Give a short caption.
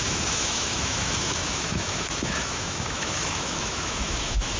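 Water poured from a pot onto a campfire's hot coals, hissing and sizzling as it douses the fire.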